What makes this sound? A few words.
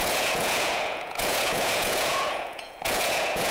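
shotgun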